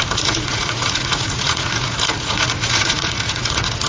Soundscapes > Nature
Rain & Water Exiting a Roof Duct
The Sound of Rainwater Exiting a Roof Duct with the slight sound of Rain in the Background. Recorded with a ZOOM H6 and a Sennheiser MKE 600 Shotgun Microphone. Go Create!!!
Environment, Nature, Rain, Storm, Water